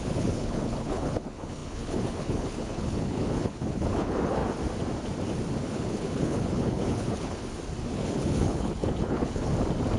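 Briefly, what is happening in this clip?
Wind buffeting the microphone: a loud, rough, unbroken rumble that swells and dips irregularly.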